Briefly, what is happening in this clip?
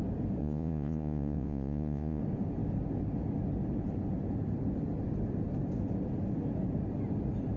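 Steady cabin noise inside an Airbus A321 on final approach to land: the engines and rushing air make an even low rumble that does not change.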